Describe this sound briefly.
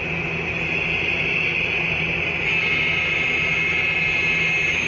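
N scale model train running on track, pulling a Tomix track cleaning car whose decoder-controlled vacuum motor gives a steady high-pitched whine over a low hum.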